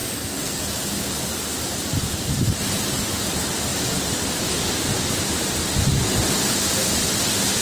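Heavy rain falling steadily in strong cyclone wind, a constant hiss. Brief low thumps break through twice, about two and a half seconds in and again about six seconds in.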